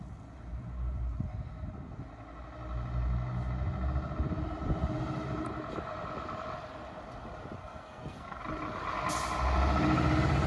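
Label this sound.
fire engine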